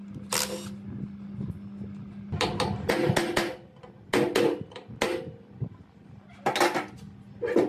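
Sharp metal-on-metal knocks on the end cover of an old three-phase electric motor, struck to loosen it from the housing. The knocks come in uneven groups, about a dozen in all, each ringing briefly.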